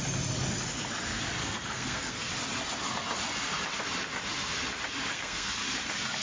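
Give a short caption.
A diesel-hauled passenger train passing close at speed.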